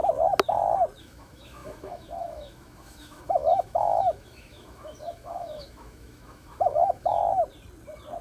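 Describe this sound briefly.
Female spotted dove cooing.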